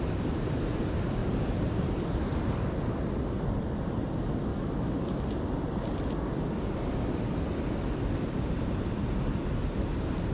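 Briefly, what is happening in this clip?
Big ocean surf from a 6–8 ft swell breaking and washing over a boulder shoreline, a steady continuous roar of whitewater.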